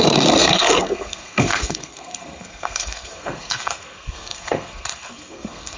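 Plastic toy cars being handled on a ramp of popsicle sticks: a rattling burst about a second long as a toy monster truck is pushed over the sticks, then faint clicks and taps as the toys are picked up and set down.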